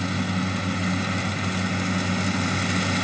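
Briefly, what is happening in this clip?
Massey Ferguson 399 tractor's six-cylinder diesel engine running steadily under load while it drives a John Deere mower through standing grass.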